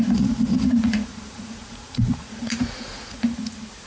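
Small parts and tools being handled on a silicone work mat: capacitors moved and set down and a soldering iron and flux pen picked up. There is rustling handling noise at first, a low knock about two seconds in, a sharp click just after, and a few light ticks.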